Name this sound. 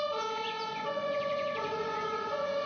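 fire engine siren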